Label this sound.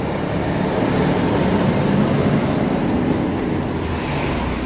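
traffic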